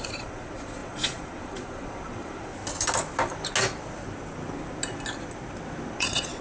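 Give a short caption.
A metal knife and spoon clicking and scraping against a ceramic plate while cutting set jelly into cubes: scattered short clinks.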